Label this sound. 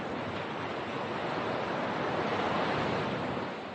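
ocean waves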